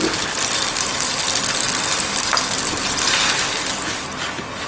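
Roti canai dough sizzling and crackling in hot margarine in a nonstick frying pan, with a few light knocks as a wooden spatula presses it flat. The sizzle eases a little near the end.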